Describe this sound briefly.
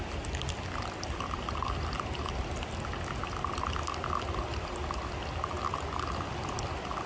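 Hot water poured in a thin, steady stream from a stainless steel cup into a pour-over coffee filter, a faint trickle as the coffee brews, with a few faint clicks.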